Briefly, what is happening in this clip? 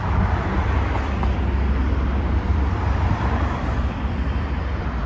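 Road traffic: cars driving past one after another, a steady rumble of engines and tyres on the road.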